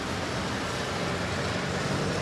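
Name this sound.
traffic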